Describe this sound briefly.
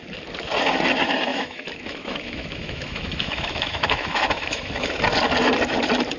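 Mountain bike riding over a rough trail.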